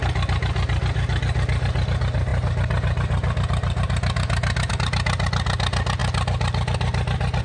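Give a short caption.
Engine of a vintage steel-wheeled Farmall tractor running steadily as it is driven, with a rapid, even exhaust beat.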